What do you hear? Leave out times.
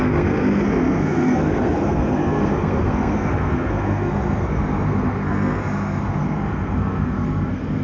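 De Havilland Canada Dash 8-100's twin Pratt & Whitney Canada PW100-series turboprops running at taxi power: a steady propeller drone with a low hum under a broad engine hiss.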